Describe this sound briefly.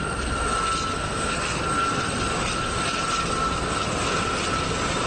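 Military helicopters flying overhead.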